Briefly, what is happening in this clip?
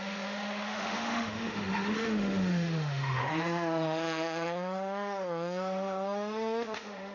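Renault Clio R3 rally cars' 2.0-litre four-cylinder engines revving hard through the gears, the pitch climbing and dropping again and again with the shifts and the braking for corners. Several cars pass one after another, with tyres squealing at times.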